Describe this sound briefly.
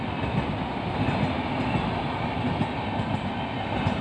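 Shatabdi Express LHB passenger coaches rolling past at speed: a steady rumble and clickety-clack of wheels on the rails.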